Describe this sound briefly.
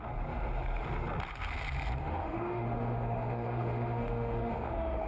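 Sea-Doo personal watercraft engine and jet pump.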